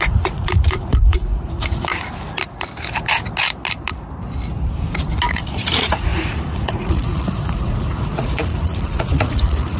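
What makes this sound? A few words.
digging and water spray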